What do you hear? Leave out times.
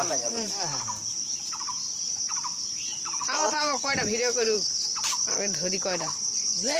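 A steady, high-pitched drone of insects.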